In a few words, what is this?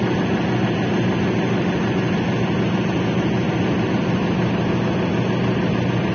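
diesel truck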